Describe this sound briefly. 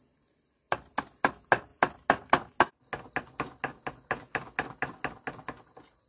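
A kitchen knife chopping rapidly on a wooden chopping block, mincing garlic or shallots and herbs.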